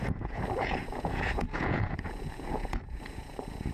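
Pond water sloshing around a camera held under the surface, with handling rumble and a few sharp knocks.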